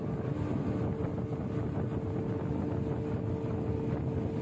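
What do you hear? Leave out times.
Boat engine running steadily with a constant hum and a rush of wind and water.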